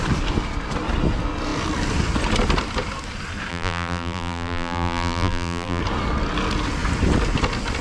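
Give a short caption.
Trek Rail 7 electric mountain bike ridden along a dirt singletrack: a steady rush of tyres on dirt and wind on the microphone, with frequent knocks and rattles from the bike over bumps.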